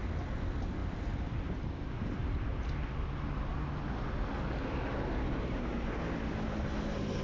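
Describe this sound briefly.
Wind rushing over a bicycle-mounted action camera's microphone.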